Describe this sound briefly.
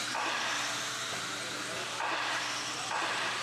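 Electric 17.5-turn brushless RC buggies racing on an indoor dirt track: motor whine that rises and falls in pitch, and several rushes of tyre and chassis noise as cars pass.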